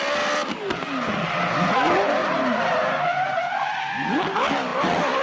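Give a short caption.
Toyota GT86 drift car's engine revving up and down hard while its tyres squeal in a long sideways slide.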